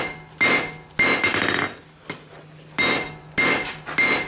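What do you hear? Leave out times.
Cross-peen hammer striking a red-hot railroad spike on a steel anvil.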